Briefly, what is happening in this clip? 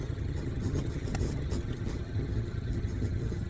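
Honda NC700X motorcycle's parallel-twin engine running at low speed, with a steady low rumble of engine and road noise.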